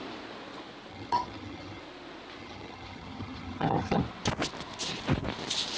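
Handling noise as the recording device is moved: a faint click, then a burst of sharp knocks and clatter about three and a half seconds in.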